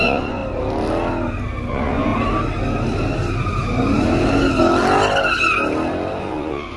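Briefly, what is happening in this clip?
Car doing donuts.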